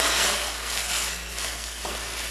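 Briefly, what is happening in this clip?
Metal pots, a pot lid and serving utensils clattering and clinking in kitchen handling.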